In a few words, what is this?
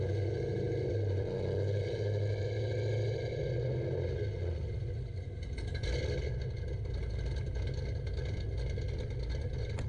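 car engine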